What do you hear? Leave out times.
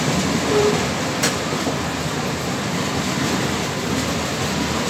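Loaded iron-ore gondola wagons of a heavy freight train rolling past: a steady noise of steel wheels running on the rails.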